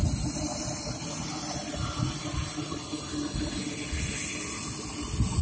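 Evojet 220 model jet turbine running at low power with a steady hiss while the model taxis. Wind rumbles on the microphone throughout, in gusts that are strongest about two-thirds of the way through.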